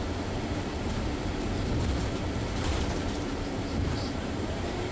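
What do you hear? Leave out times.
Scania OmniLink city bus heard from inside while driving: a steady engine and road rumble with a faint whine that shifts in pitch, broken now and then by sharp knocks and rattles from the bus body and fittings.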